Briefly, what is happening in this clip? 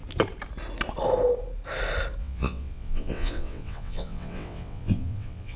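Close-up mouth sounds of eating and drinking: swallowing, lip smacks and small wet clicks.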